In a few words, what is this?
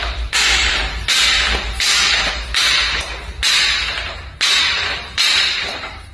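glass bottle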